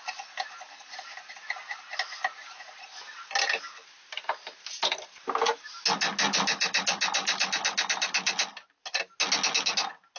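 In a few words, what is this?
metal clicking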